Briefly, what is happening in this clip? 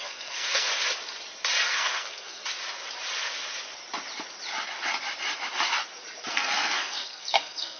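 Gravelly concrete mix being scraped and spread over the ground by hand, in repeated scraping strokes.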